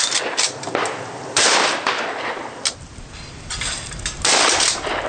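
Shotgun shots fired at clay targets: several sharp, loud reports a second or more apart, each trailing off in an echo.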